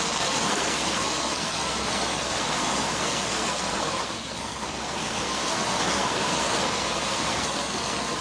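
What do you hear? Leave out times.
Rain falling on the roof and windshield of a 2010 Kia Cerato, heard from inside the car's cabin.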